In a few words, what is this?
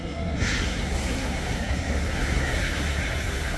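reversing alarm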